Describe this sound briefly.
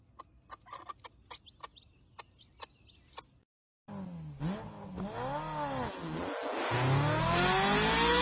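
Scattered short peeps from young chicks over a faint background.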